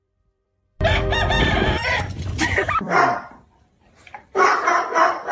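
A chicken crowing: one long, wavering call of about two seconds, starting about a second in. Near the end come two loud, harsh bursts of another sound.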